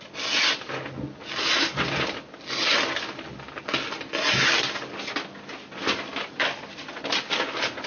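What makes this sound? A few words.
knife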